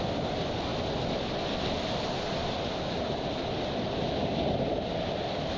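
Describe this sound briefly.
Colorado River whitewater rushing and splashing around a kayak in a rapid, with wind buffeting the action camera's microphone.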